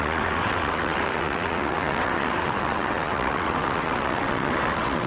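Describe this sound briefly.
Embraer Legacy 500 business jet's twin turbofan engines on landing approach, passing overhead.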